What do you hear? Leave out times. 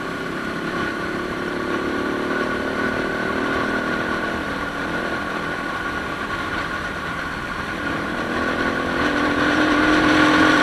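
Motorcycle engines running while riding along a road, heard from a moving motorcycle.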